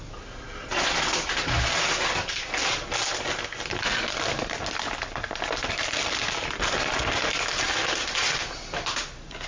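Plastic bag of shredded cheese crinkling as it is handled, with many small crackles. It starts about half a second in and dies down near the end.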